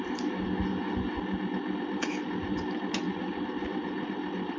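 Steady low hum and hiss of room tone, with two faint short clicks about two and three seconds in.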